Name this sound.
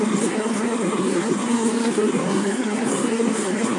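pencil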